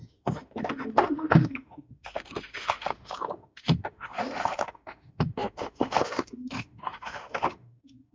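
Plastic wrapping crinkling and tearing as a box of hockey card packs is opened. It comes in irregular bursts, loudest about half a second in and near the end.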